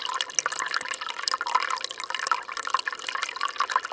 Soundscapes > Nature
Low Marble Stream
Recorded with Zoom H5 in a forest in switzerland
drops, stream, trickle, waterstream, river